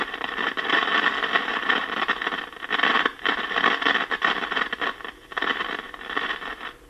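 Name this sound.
radio loudspeaker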